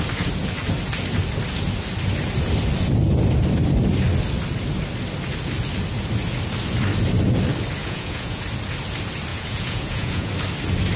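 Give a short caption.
Thunderstorm: steady heavy rain hissing on surfaces, with thunder rumbling.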